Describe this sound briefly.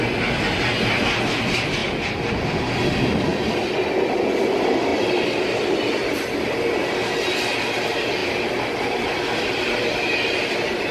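Freight train of container flatcars rolling steadily past at close range: steel wheels rumbling and clattering on the rails.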